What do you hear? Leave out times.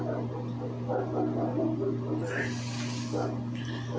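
A man's quiet, indistinct muttering over a steady low electrical hum.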